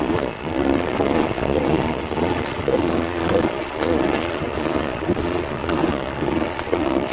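Golf cart driving along: a steady running noise with a few short clicks.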